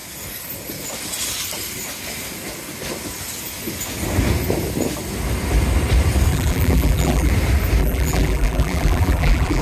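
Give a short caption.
Sotetsu Moya 700 series yellow electric maintenance train approaching.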